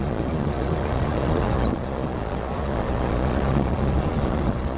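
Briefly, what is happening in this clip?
Gleaner S78 combine's diesel engine running as the combine drives slowly across the yard, with a steady whine that fades out and returns.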